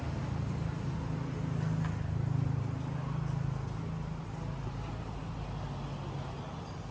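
Low steady rumble of road traffic, swelling as a vehicle passes about one and a half to two and a half seconds in, then easing off.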